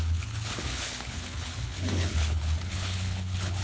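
Black plastic mailing bag crinkling and tearing as a parcel is unwrapped by hand, in a run of short crackles. A steady low hum sits underneath.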